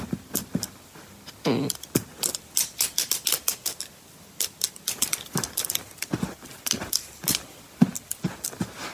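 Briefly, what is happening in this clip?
Plastic gel pens being handled and flicked: sharp clicks and clacks of plastic on plastic, some in quick runs of light ticks.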